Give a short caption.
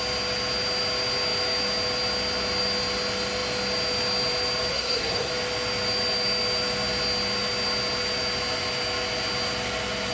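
Steady whine and hum of running equipment inside an Avro Vulcan's cockpit before its engines are started: a constant high tone and a constant middle tone over an even rushing noise.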